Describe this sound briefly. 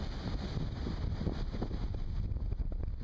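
Strong wind buffeting the microphone on a boat crossing choppy water: a dense, steady low rumble.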